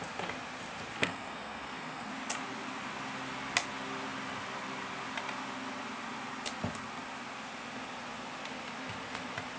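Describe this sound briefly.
A cat batting at a phone charger cable and plug: scattered light clicks and taps at irregular intervals over a steady background hiss.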